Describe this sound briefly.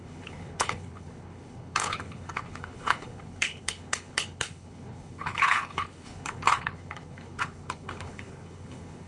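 Plastic toy knife sawing back and forth across velcro-joined plastic play fruit.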